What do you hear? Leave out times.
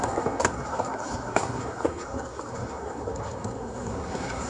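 Car driving slowly over an unpaved dirt road, heard from inside the cabin.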